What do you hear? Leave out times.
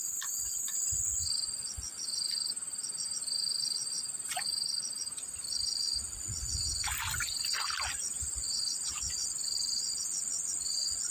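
Insects shrilling in the grass.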